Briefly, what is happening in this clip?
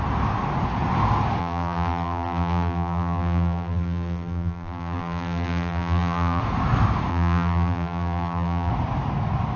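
Strong wind blowing over heavy sea surf.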